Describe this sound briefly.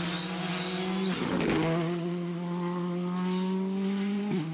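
Rally cars driven hard through bends on a tarmac stage, one after another. The engines rev high and the pitch drops sharply at each gear change, with sharp breaks between the runs.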